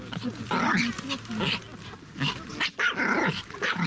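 Pomeranian spitz dogs barking and growling in play: a quick run of short, sharp barks.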